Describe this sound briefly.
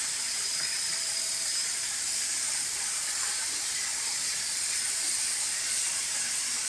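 Flour-coated tilapia pieces frying in a pan of hot oil.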